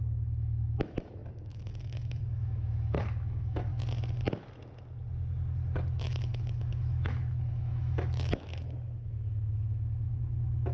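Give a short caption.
Multi-shot fireworks battery firing.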